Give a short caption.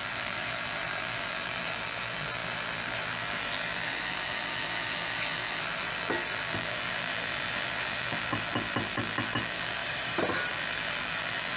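Steady kitchen hum.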